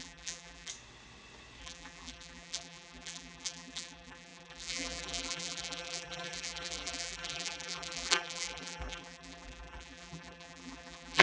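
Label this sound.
vegetable peeler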